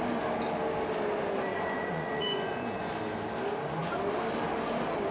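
Scania K230UB bus heard from inside the passenger cabin while under way: its drivetrain gives a steady whine that dips and rises in pitch over the noise of the running engine and road.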